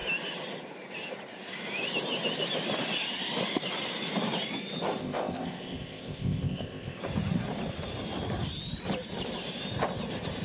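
Two R/C monster trucks racing on a dirt track. The high whine of their electric motors rises as they accelerate about two seconds in, holds, and drops away near the end, with scattered thumps as the trucks hit the ramps.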